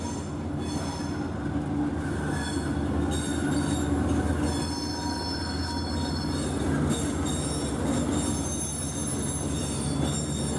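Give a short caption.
Aurizon 2800 class diesel-electric locomotives hauling an intermodal freight train past at close range: a steady low engine drone, with high-pitched wheel squeal through most of the pass. Container wagons follow the locomotives.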